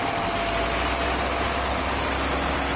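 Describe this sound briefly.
Diesel engine of a loaded Scania P440 6x6 dump truck running under load as the truck crawls through mud.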